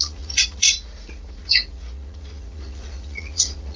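Mouth sounds of someone eating a custard tart with a liquid filling: about five short, wet clicks and smacks spread over the few seconds, over a steady low hum.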